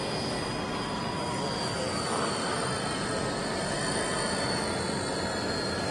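Electric radio-controlled model plane flying overhead, its motor and propeller giving a thin, steady whine whose pitch sinks slowly as it passes.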